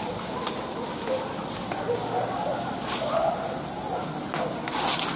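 Steady, high-pitched chirring of insects, likely crickets, in forest undergrowth, with one sharp click about four and a half seconds in.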